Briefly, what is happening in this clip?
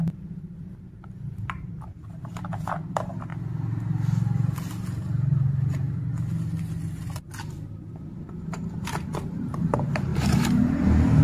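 Small plastic clicks and scrapes as a USB charging cable is plugged into a homemade PVC-pipe power bank and a phone is handled on its stand.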